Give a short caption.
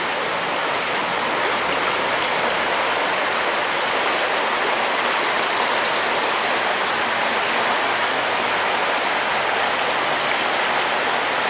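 Shallow rocky stream rushing and splashing over stones in a steady wash of water noise.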